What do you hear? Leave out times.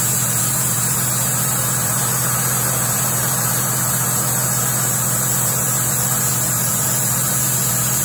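Airbrush compressor running steadily, humming under the hiss of air from a gravity-fed airbrush spraying thinned primer.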